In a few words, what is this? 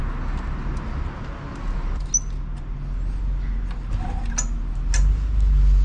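exhaust clamp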